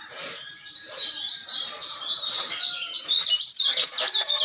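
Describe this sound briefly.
Male lemon-bellied white-eye (kecial kuning) singing its 'ciak-ciak' chatter: two long runs of rapid, high, warbling notes.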